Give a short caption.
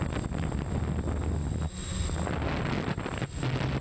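An octocopter's eight electric motors and propellers running in flight, heard close up from a camera on the airframe: a loud, steady hum whose pitch shifts up and down as the motors change speed, over a constant high whine. Wind rushes over the microphone.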